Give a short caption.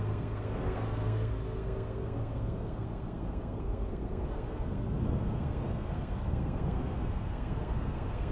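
Steady road traffic noise from vehicles passing close by.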